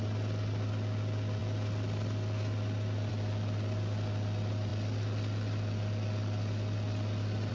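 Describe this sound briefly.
Sumitomo HA60C asphalt paver's diesel engine running steadily with a deep, even hum.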